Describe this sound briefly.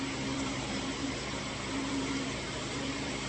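Steady background hum with an even hiss, as of a fan or machine running. No shots or clear handling clicks stand out.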